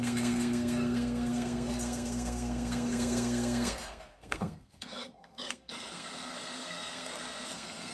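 Cordless drill running under load, its bit drilling out a rivet in a car door's sheet-metal edge; the steady motor whine stops about three and a half seconds in. After a few brief starts and stops it runs again more quietly, ending with a click near the end.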